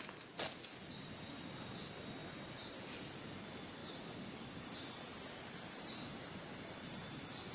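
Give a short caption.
Insect calling in the forest.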